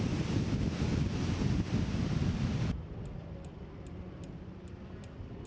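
Loud wind buffeting on a car-mounted action camera's microphone. It cuts off suddenly about halfway through to a much quieter background with faint, evenly spaced high ticks, two or three a second.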